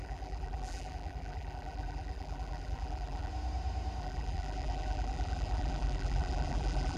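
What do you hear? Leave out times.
Class 66 diesel-electric freight locomotive, with its two-stroke V12 EMD engine, approaching and passing at the head of a train of box wagons.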